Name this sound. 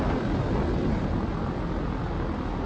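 paramotor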